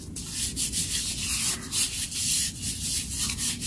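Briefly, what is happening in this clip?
Gloved hands rubbing boiled linseed oil into a wooden mallet head: a continuous rubbing with many quick, uneven strokes.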